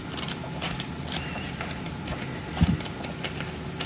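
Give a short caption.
Pages of a paperback book being flipped by hand.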